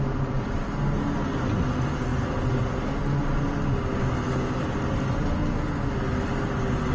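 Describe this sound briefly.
A bus's diesel engine running steadily as the bus climbs a rough mountain road, heard from inside the cab. The engine note wavers slightly in pitch.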